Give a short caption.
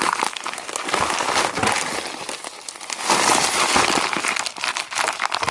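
A Priority Mail flat-rate mailer envelope being torn open and crinkled by hand, in irregular bursts of rustling with a few short pauses.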